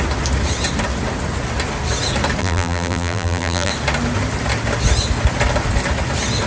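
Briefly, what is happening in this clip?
Birds calling.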